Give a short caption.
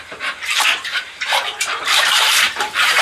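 A dog moving about in water in a small plastic paddling pool, making irregular splashes and sloshes.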